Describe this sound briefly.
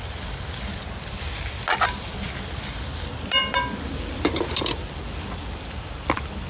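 Cooking sounds at a pot.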